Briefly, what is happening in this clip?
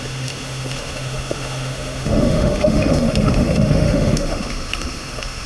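Underwater sound picked up by a camera submerged while snorkeling.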